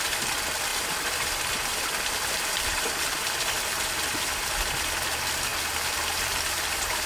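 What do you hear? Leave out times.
Steady hiss of water outdoors, like light rain or running water, with a few faint ticks.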